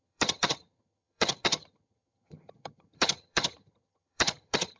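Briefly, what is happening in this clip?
AR-15 rifle fired in single shots, about twenty in all, some in quick pairs, with short pauses between strings. Scuffing and rustling can be heard between some of the shots as the shooter walks.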